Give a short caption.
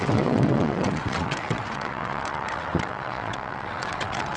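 Steady rushing noise with scattered clicks and knocks: wind and handling noise on a hand-held camera carried at a run.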